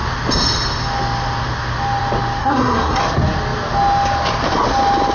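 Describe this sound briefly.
A steady low hum of shop noise runs through several cut-together clips.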